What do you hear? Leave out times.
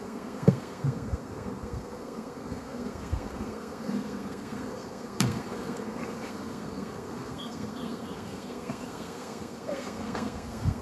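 Honeybees buzzing steadily in a swarm over an opened hive, with a few wooden knocks as comb frames are handled.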